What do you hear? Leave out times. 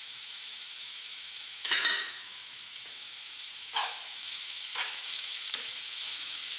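Diced potatoes and onion frying in oil in a non-stick pan, a steady sizzle.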